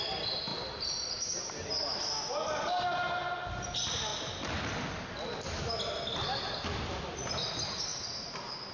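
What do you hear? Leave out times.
Basketball game play in an echoing gymnasium: the ball dribbling and bouncing on the hardwood floor, sneakers squeaking, and players' voices calling indistinctly.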